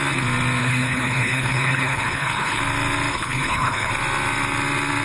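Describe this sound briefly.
A vehicle engine at full throttle, accelerating hard through the gears.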